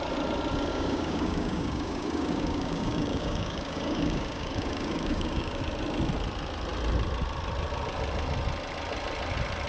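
Citroën 1.6-litre 16-valve NFP petrol four-cylinder engine idling steadily just after starting.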